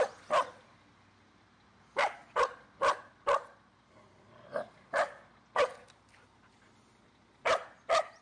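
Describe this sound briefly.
Samoyed giving short, sharp alarm barks in quick clusters of two to five, about eighteen in all, at something unfamiliar moving across the street.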